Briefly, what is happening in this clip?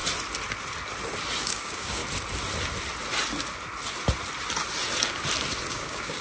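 Flowing river water, a steady rushing hiss.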